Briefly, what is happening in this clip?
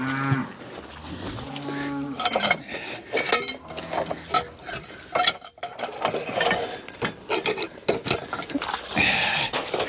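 Harness and trace-chain hardware clinking and rattling as a hitched draft-horse team shifts about at a sled.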